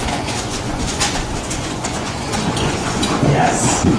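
Hoofbeats of a cantering horse on soft arena dirt, with a bird calling in the background.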